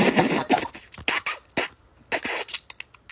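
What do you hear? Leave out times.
A woman making wet, sputtering mouth noises and spitting: a dense spluttering burst.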